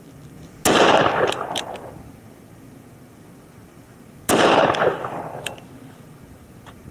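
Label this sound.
revolver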